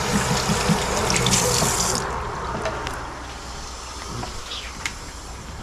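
Tap water running into a stainless-steel sink as hands are rinsed under it, cutting off sharply about one and a half seconds in. A few light knocks follow.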